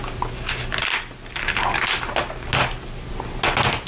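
Metal code rods clacking and rattling against a clear plastic organizer case as they are set into its compartments: a few sharp knocks about a second apart, then a quick cluster near the end.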